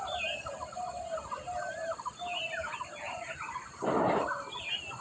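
Water poured from a bowl into a kadai of fried potatoes and masala, heard as a short splashing rush about four seconds in. Small birds twitter steadily in the background.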